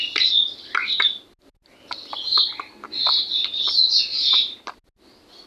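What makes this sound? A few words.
bird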